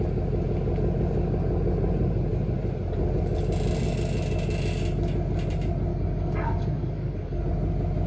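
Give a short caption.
Pickup truck engine running at low speed while it backs a loaded dump trailer into a driveway.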